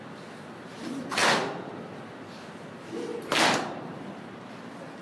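Crowd of mourners doing Busheri matam, beating their chests together: two loud group slaps about two seconds apart, each just after a short call, with crowd noise between.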